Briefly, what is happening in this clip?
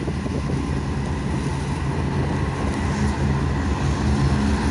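A freight train passing close by, led by GE AC4400CW diesel-electric locomotives.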